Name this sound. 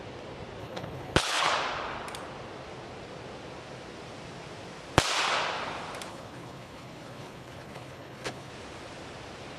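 revolver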